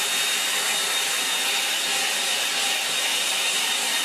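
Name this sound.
hair dryer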